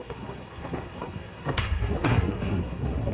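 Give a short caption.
Strong wind gusting and buffeting the microphone.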